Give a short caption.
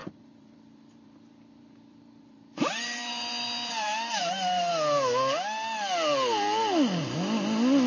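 A small electric grinder cutting into the minivan's sheet-metal floor pan to lengthen a seat-bolt hole.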